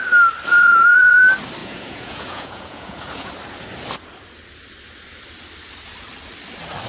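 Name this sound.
surf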